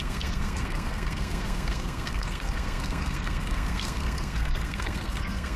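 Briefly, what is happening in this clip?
Small forest stream trickling steadily over stones.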